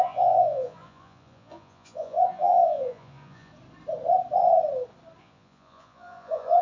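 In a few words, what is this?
spotted dove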